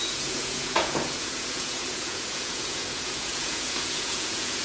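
Onion, mushrooms and lardons sizzling in a frying pan as a steady hiss. Two quick metallic clanks of the pan and utensil come about a second in.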